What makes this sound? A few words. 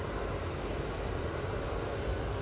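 hair dryer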